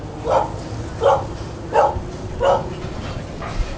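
A dog barking over and over, a short bark about every two-thirds of a second, with a steady background of noise underneath.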